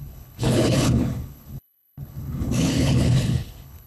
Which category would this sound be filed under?
Sound effects > Objects / House appliances